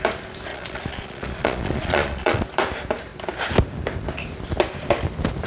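Homemade slime being mixed and squished by hand, giving irregular clicks and taps, with one heavier thump nearly four seconds in.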